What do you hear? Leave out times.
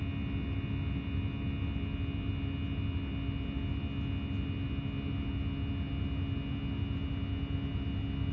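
Airbus A320 cabin noise beside the wing-mounted jet engine during the climb-out: a steady, unchanging engine rush with a constant hum and several steady high whining tones.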